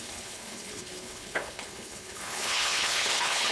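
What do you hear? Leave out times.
Glass noodles and bean sprouts sizzling loudly in hot oil in a wok as they are stir-fried with a wooden spatula.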